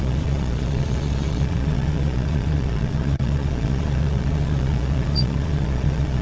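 Ford Ranger diesel engine idling steadily, heard from inside the cab, with the air conditioning switched on.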